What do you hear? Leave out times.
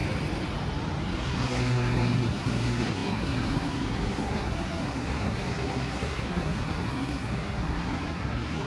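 Road traffic: motor vehicles running and passing in a steady wash of engine and tyre noise.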